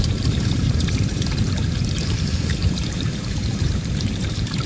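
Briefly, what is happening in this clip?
Steady low rushing of water around the boat.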